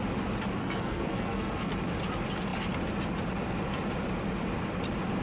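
Car air conditioning blowing on high, a steady rush of air with a low hum from the idling engine, and a couple of light knocks as a wooden lap tray is handled.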